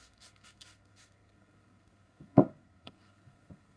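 Pump bottle of Clarins makeup setting spray misting a quick run of about half a dozen hissy spritzes over the first second or so. A single loud thump follows about two and a half seconds in, with a few faint clicks after it.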